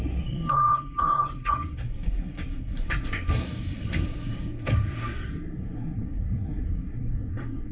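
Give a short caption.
Inside the driver's cab of a Wynental- und Suhrentalbahn ABe 4/12 'Saphir' light-rail car.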